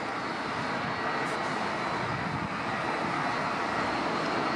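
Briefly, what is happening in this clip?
Jet engines of a four-engine Airbus A340 running as it rolls along the runway: a steady, even rush of noise with a faint high whine.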